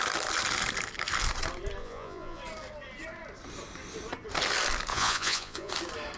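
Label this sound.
plastic wrapper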